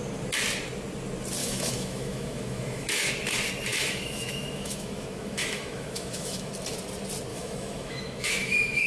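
Crisp, light fried pieces clicking and rustling as they are handled and dropped one by one into a plastic tray, several sharp clicks spread out and a quick run of them near the end, over a steady low hum. A thin high whistle-like tone sounds briefly near the end.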